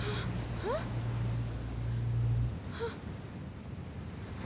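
Steady wash of sea surf with a man's short gasps, one near the start and another about three seconds in. A low steady hum underneath cuts off just under three seconds in.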